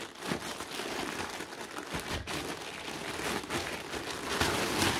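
Plastic postal mailer bag crinkling and rustling as it is handled and cut open with scissors, loudest near the end.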